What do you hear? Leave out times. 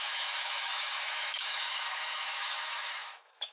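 Hand-held gas torch on a hose from a yellow fuel cylinder, its flame hissing steadily as it heats metal in a steel pan.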